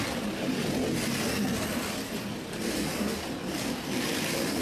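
slot.it slot car lapping a routed track, its small electric motor whining and its guide braids and tyres hissing along the track. The sound swells and fades repeatedly as the car comes round.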